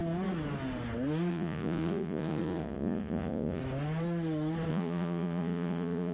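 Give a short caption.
Two-stroke motocross bike engine heard from on board, running hard at high revs with a steady pitch.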